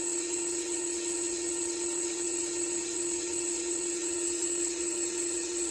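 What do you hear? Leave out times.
CNC lathe turning a steel workpiece with a carbide insert under flood coolant: a steady machine whine on one held tone, with a high hiss from the cut.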